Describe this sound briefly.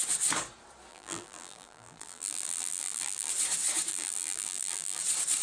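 Brush wet with isopropyl alcohol scrubbing excess flux off the soldered side of a TV power-supply circuit board, in rapid back-and-forth strokes.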